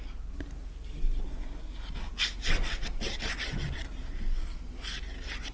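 Plastic fine-tip glue applicator scratching along cardstock as glue is laid on the stripes of a paper flag, with the card rubbing in the hands: bunches of short scratchy strokes, thickest around the middle and again near the end.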